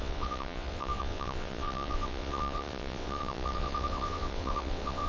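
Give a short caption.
Minelab Manticore metal detector giving short high beeps in quick clusters as the coil sweeps over a buried target, over a steady rush of surf and wind.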